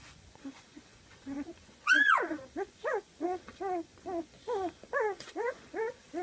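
Golden retriever puppies whining and whimpering: a loud high yelp that falls in pitch about two seconds in, then a run of short whimpers, about three a second.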